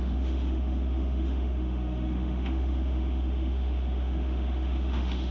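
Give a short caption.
The Rural King RK24 tractor's 24-horsepower Yanmar diesel engine running steadily while it works the backhoe. Scattered short clicks and scrapes of metal against dirt and stone come through from time to time.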